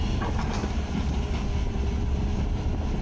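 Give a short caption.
Hyundai 210 crawler excavator's diesel engine running as it works on the mound, heard as a steady low rumble with faint scattered clanks.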